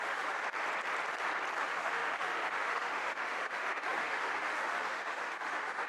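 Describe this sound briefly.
Audience applauding.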